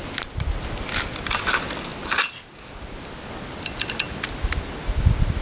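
Small metallic clicks and clacks of a scoped rifle being handled and readied on its bipod, with one sharp, louder clack about two seconds in and a quick run of light ticks near the middle.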